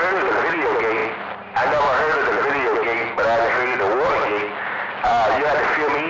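A man's voice received over a CB radio, narrow and tinny, with static under it, in a few long phrases with short breaks.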